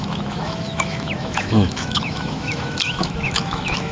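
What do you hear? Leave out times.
Close-up eating sounds: wet chewing and lip smacks on a mouthful of tofu and rice, with sharp clicks scattered irregularly throughout.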